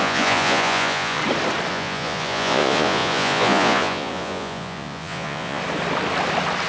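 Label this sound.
ocean waves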